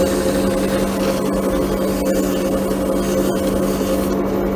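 Small wood lathe running steadily with a constant hum as it spins a pen blank.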